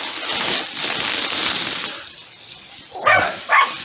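Bubble-wrap packaging rustling and crackling as the metal-detector coil is lifted and handled, for about two seconds. Near the end, two short, sharp calls about half a second apart.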